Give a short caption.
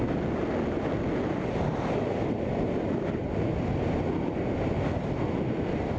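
Personal watercraft running steadily at speed: heavy wind rumble on the microphone over the rush of water and the engine's drone, with no change in pace.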